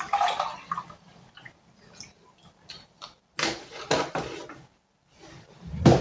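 Water poured from a plastic jug into a travel mug, then crackling handling noises, and a heavier thump near the end as something is set down on the wooden table.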